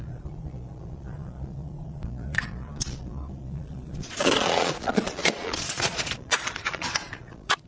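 Hands handling skincare packaging on a desk: a few light clicks and taps, then a loud burst of crinkly rustling about four seconds in, followed by more quick taps. A steady low hum runs under the first half.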